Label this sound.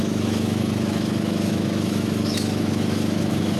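bird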